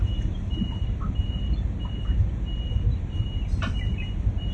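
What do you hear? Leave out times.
Low, uneven rumble of wind buffeting the microphone.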